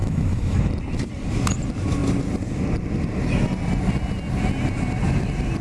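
Steady low rumble of a car running, heard from inside the car, with a few faint clicks.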